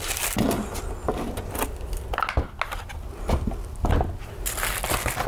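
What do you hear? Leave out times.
Thin plastic packaging crinkling as a suet cake is peeled out of its clear tray, with scattered sharp clicks from handling a wire suet cage.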